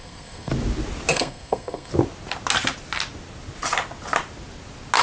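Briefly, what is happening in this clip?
Light taps and knocks of things being handled and set down on a tabletop while a crocheted blanket is laid out.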